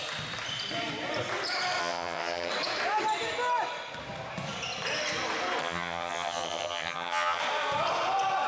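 Live basketball game in an echoing gym: a basketball bouncing on the hardwood court, sneakers squeaking, and players and coaches calling out indistinctly.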